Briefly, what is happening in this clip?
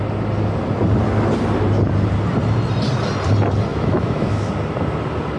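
A motor vehicle driving on a road: steady engine and road noise with a low hum.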